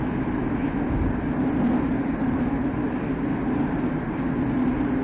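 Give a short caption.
Moskva-2019 metro train running at speed, heard from inside the car: a loud, steady running rumble with a low, steady hum over it.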